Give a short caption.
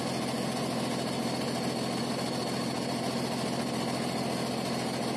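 Heavy engines of a concrete mixer truck and mobile crane running steadily, with a steady low drone.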